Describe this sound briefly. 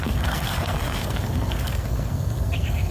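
Water sloshing and splashing as a hooked channel catfish is fought in close to the bank.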